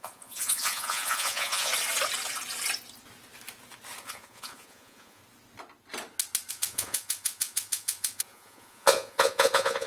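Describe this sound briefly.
Kitchen sounds.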